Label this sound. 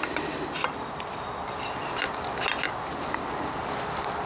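rifle chassis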